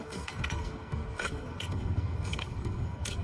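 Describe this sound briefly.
Metal spoon clinking and scraping against a stainless steel pot as chopped vegetables are scooped out of it into a cooking pot, a string of sharp, irregular clinks.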